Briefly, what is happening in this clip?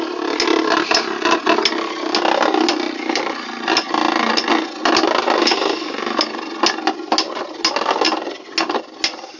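Two Beyblade spinning tops whirring in a plastic stadium, with rapid sharp clicks and clacks as they knock into each other and the stadium walls.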